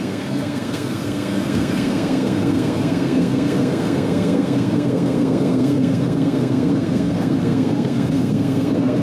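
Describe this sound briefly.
Steady running noise of an n-Wagen passenger coach's wheels on the track.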